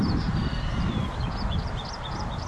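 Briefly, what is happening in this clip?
Small birds chirping and twittering continuously over a low, uneven rumble.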